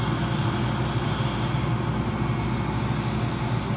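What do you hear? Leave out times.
Self-propelled forage harvester chopping corn for silage, its engine and chopper running in one steady, heavy drone, together with the engine of the truck running alongside to catch the chopped crop.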